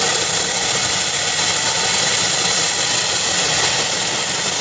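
Bell 212-type two-bladed turbine helicopter running on the ground with its rotors turning: a steady high turbine whine over a dense, even rush of engine and rotor noise.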